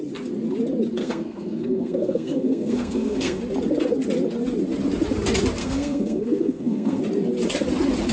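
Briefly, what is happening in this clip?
Many racing pigeons cooing at once, a continuous overlapping warble from the birds in the loft's nest boxes.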